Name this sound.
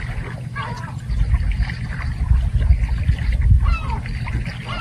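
bird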